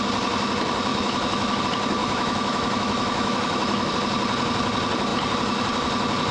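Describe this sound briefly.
Steady, loud machine noise with a constant hum running throughout.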